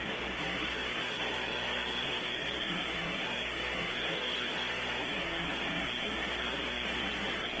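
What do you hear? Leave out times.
Steady electrical hum with several fixed tones under an even hiss, from a nest-cavity camera's microphone feed.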